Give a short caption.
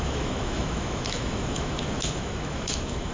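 A few small, sharp plastic clicks as a laptop keyboard's flat ribbon cable is handled and pushed into its connector latch on the motherboard, over a low steady hiss.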